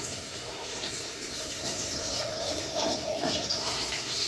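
Sliced onions sizzling in hot oil in a nonstick frying pan: a steady crackling hiss, with the spatula stirring through them.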